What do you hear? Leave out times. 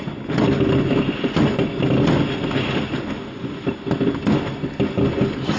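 Fireworks going off without a break: dozens of irregular bangs, cracks and crackles from bursting rockets, some close and sharp, others farther off and duller.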